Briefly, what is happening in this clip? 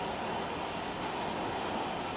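Loud, steady running noise of a Los Angeles Metro Red Line Breda A650 subway car in motion, wheels rumbling on the rails, heard from inside the passenger cabin.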